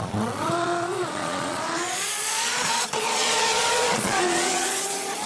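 Race-prepared 1000 hp Nissan GT-R accelerating hard off the hill-climb start line. The engine note sweeps up sharply, then climbs and falls back several times as it pulls through the gears, with a rushing hiss building in the middle.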